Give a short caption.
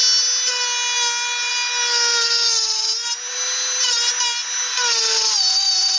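Small handheld wood router running at speed with a steady whine. Its pitch dips briefly each time the bit bites into the wood as it cleans up the ends of a guitar body cavity.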